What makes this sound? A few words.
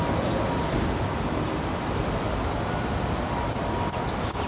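birds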